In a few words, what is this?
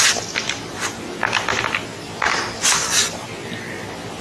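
pen writing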